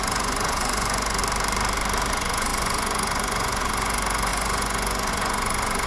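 Film projector running: a steady mechanical whir with a low hum, unchanging throughout.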